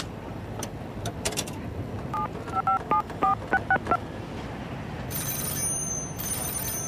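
Telephone being dialed: a quick run of touch-tone keypad beeps, then two bursts of a high ringing tone as the call rings through.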